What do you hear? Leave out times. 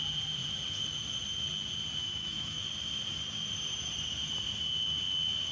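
Steady, high-pitched insect chorus: a continuous shrill drone that never breaks.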